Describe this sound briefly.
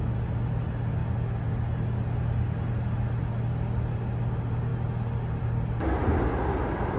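Parked police patrol car idling, a steady low engine hum.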